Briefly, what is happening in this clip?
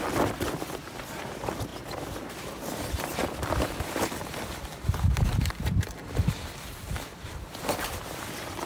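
Military-surplus camouflage poncho being pulled from its stuff bag, unfolded, shaken out and drawn on over the head: irregular rustling and crinkling of the waterproof fabric, louder in bursts, with occasional low rumbles.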